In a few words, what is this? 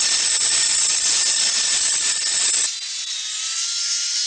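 belt sander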